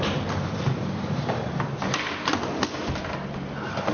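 A skateboard rolling across a smooth indoor floor, its wheels rumbling steadily, with several sharp clacks and knocks along the way.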